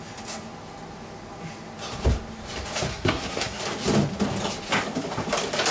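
A thump about one and a half seconds in, then a run of irregular knocks and clatter, like props or furniture being handled and moved in a small, crowded room.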